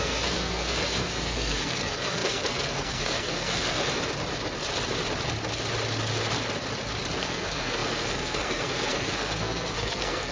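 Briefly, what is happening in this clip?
Heavy rain falling on a car's windshield and body, heard from inside the car, with the steady noise of the car running on a wet highway underneath and a low rumble that comes and goes.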